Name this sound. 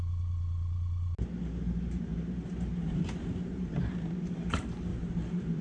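wheel chock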